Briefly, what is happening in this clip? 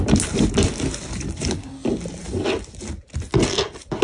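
Slime being kneaded and squeezed by hand.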